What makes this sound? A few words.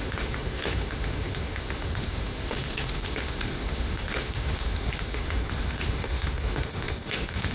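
cricket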